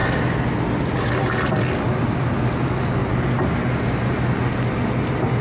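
Open spur-gear reduction box of a motor-driven flywheel pump-jack machine running, the gears meshing with a steady low hum. A short knock repeats about every two seconds.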